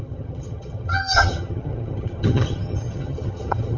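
A baby's short, high-pitched squeal about a second in, rising then falling, over a steady low hum.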